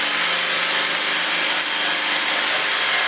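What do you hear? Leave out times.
Corded jigsaw cutting through the cured resin-and-fiberglass edge of a mold, the blade and motor running steadily.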